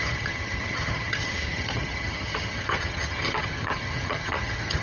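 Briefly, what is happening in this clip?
Craft knife blade cutting through paper.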